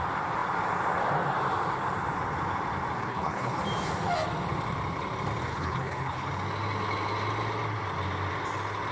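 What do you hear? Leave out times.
Pierce fire engine's diesel engine pulling out and accelerating away.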